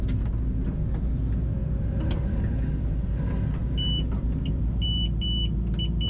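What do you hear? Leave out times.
Hitachi ZX120 excavator's diesel engine and hydraulics running steadily, heard from inside the cab. A high-pitched beep sounds in three spells, short beeps in uneven runs with a few longer held tones: the iDig machine control's audible grade guidance as the bucket nears and holds the target depth. A few knocks as the bucket works the soil.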